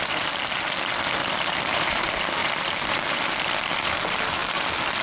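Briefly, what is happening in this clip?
Chicken drumsticks frying in oil in a nonstick pan.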